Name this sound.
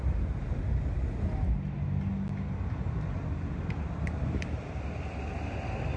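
traffic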